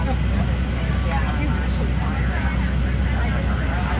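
Parked airliner cabin: a steady low hum with the indistinct chatter of boarding passengers over it.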